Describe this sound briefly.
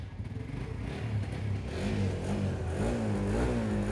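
Sport motorcycle engine running and being revved, its pitch rising and falling several times.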